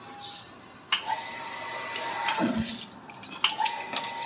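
Water gushing out of an open pipe end and splashing onto a concrete floor, starting about a second in, with a thin steady hum underneath. The flow dips briefly a little past halfway, then comes back.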